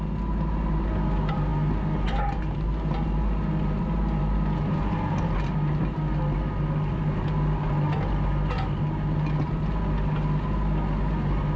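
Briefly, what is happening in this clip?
Kubota L2501 tractor's three-cylinder diesel engine running steadily under load while it pulls a disc harrow through grass and soil.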